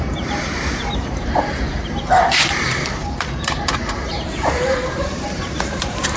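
A hen clucking, with several sharp taps and clicks around the middle as eggs are handled against concrete and brick.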